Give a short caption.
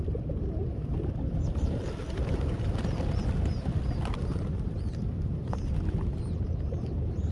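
A large flock of feral rock pigeons cooing together in a continuous low murmur while feeding, with scattered sharp clicks and short flurries of wing flapping.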